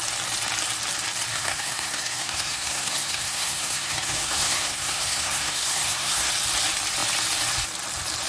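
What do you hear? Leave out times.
Diced chicken breast frying in oil in a nonstick wok, a crackling sizzle that builds steadily louder as the pieces are stirred with a spatula.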